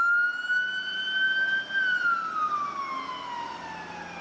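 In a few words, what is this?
siren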